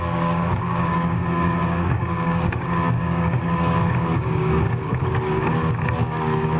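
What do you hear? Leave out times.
Racing powerboat's engine running hard at speed, a steady drone whose pitch dips briefly a couple of times, over the rush and slap of the hull driving through choppy waves and spray.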